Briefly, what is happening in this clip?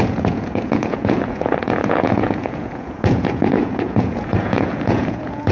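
Fireworks going off in quick strings of sharp bangs and cracks, in volleys with short lulls between them.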